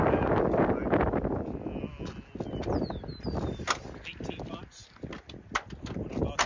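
Wind buffeting the microphone, then several sharp clicks, the loudest near the middle and towards the end, as the car door's handle and latch are worked.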